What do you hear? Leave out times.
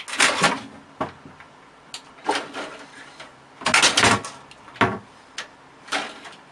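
Clusters of knocking and rattling against a plastic computer tower as a cat paws at it and bumps into it.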